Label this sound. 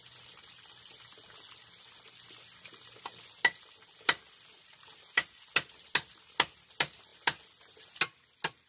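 wood chopping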